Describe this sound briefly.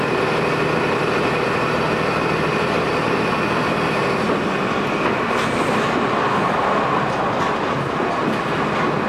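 Inside a KiHa 200 series diesel railcar running at speed: a steady drone of the engine and running gear over the rails, with some steady whining tones.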